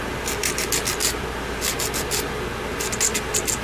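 Hand nail file rasping against cured gel nail tips in three runs of quick, short strokes, filing down the knobs at the tips.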